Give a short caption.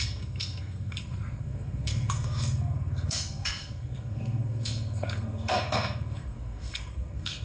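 Chopsticks clicking and tapping against a plate of fried pork ribs, with many small sharp clicks at irregular intervals, some ringing briefly.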